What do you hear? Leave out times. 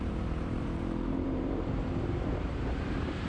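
Motorcycle running along in traffic, engine rumble mixed with wind rushing over the microphone.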